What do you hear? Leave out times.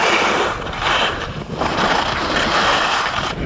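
Skis carving and scraping over groomed snow.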